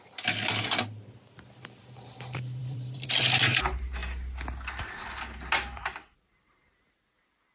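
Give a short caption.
Pioneer D-05 DAT deck's cassette loading mechanism running with its cover off: a small motor drives rubber belts and white plastic gears, in spells of whirring with sharp clicks and clunks.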